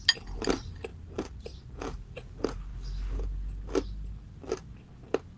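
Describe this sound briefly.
Dry chunks of edible clay being crunched and chewed close to the microphone.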